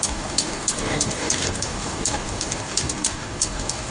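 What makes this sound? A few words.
lathe carriage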